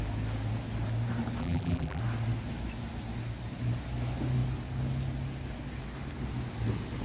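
A motor vehicle's engine running with a steady low hum over a background hiss of street noise.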